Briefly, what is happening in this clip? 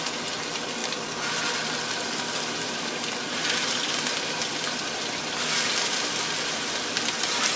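Raw meatballs sizzling in hot oil in a cast-iron skillet, the sizzle growing louder in steps as more meatballs are laid in.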